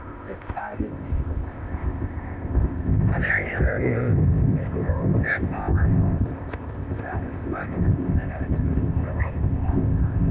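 Wind buffeting the microphone on a moving boat at sea, a heavy low rumble that grows louder about two and a half seconds in, with faint voices in the background.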